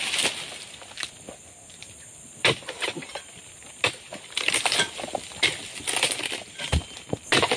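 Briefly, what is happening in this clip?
Long-poled oil palm harvesting chisel striking and prying at the frond bases and bunch stalks of a young oil palm: repeated sharp chops and cracks at irregular intervals, with a few longer rustling, scraping stretches.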